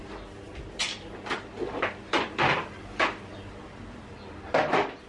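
Knocks and clatter of a floor mop bumping against the legs of a child's table and chairs: a run of sharp knocks, then two close together near the end.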